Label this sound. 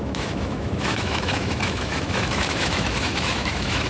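plant rustling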